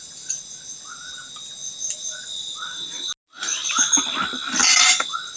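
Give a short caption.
Forest insects, crickets or cicadas, buzzing steadily at a high pitch, with a run of short repeated chirps beneath.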